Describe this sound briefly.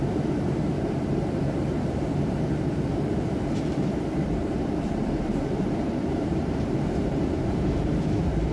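Double-decker bus engine heard from inside the bus.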